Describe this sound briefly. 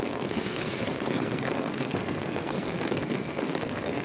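Steady rain falling on a surface, an even hiss with now and then a brief sharper patter.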